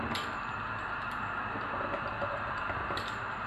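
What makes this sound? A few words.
pizza cutter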